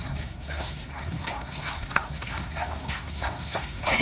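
Water in an inflatable paddling pool splashing and dripping as a hand flicks water and a pug wades, small splashes scattered throughout with a louder cluster of splashes near the end.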